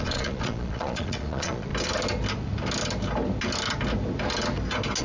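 Socket wrench ratchet clicking in repeated strokes, a burst of pawl clicks roughly every second, as it tightens the nut on a snowblower auger's shear pin.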